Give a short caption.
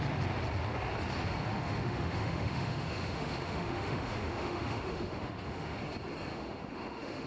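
F-16 fighter jet engines running at high power on the runway: a loud, steady jet rush with a high whine.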